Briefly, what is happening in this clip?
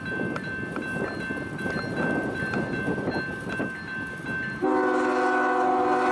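Horn of a BNSF GE ES44C4 locomotive leading a freight toward a grade crossing, sounding several tones together.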